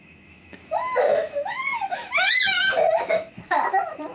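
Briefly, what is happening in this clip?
A child's high-pitched giggles and squeals, coming in several short bursts with quiet gaps between.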